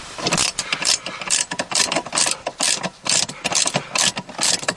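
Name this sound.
ratchet wrench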